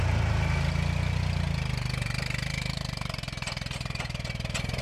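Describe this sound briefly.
Massey Ferguson 135 tractor engine running as the tractor is driven.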